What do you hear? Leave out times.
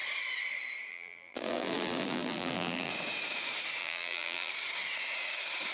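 Mascletà: a dense, continuous barrage of firecracker bangs, with shrill whistles sliding down in pitch over the din. The barrage breaks off and starts again abruptly several times.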